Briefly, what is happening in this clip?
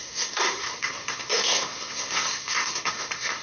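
A dog moving about, making short, irregular clicks and scuffs, with a few sharper clicks standing out.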